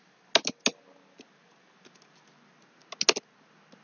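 Computer keyboard keys being typed: three keystrokes about half a second in, then a quick burst of about four a little past three seconds.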